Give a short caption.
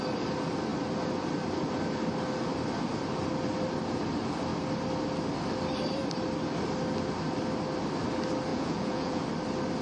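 Steady cabin noise of a jet airliner on its landing approach, heard from a window seat over the wing: engine and rushing air, with a constant hum running under it.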